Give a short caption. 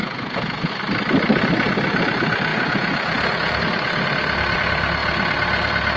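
Four-cylinder diesel engine of a 2006 Terex 760B backhoe running steadily.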